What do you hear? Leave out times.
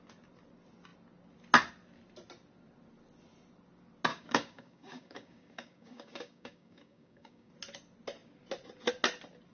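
Hard plastic juicer parts clacking and knocking as they are handled and fitted together, the strainer basket going into the juicing bowl.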